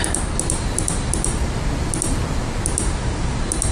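Computer mouse buttons clicking: a dozen or so sharp clicks, often in quick pairs, spaced unevenly.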